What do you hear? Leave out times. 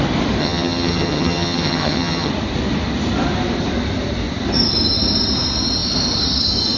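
London Underground S7 stock train rumbling along the platform.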